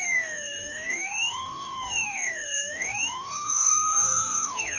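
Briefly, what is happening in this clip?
Pipehorn utility locator receiver's tone.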